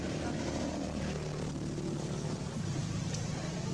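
A steady, low engine drone.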